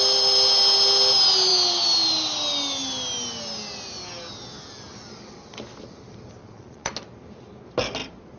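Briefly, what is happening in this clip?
Plunge router with a cove bit starting up with a quick rising whine.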